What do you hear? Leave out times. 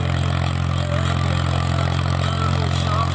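Force Orchard DLX tractor's diesel engine running steadily under load while pulling a two-bottom mouldboard plough through soil.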